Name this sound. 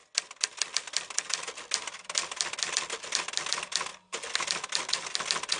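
typing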